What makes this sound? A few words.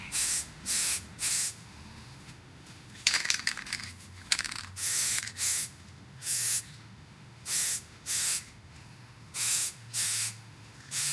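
spray can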